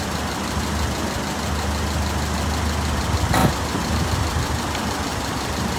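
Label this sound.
road traffic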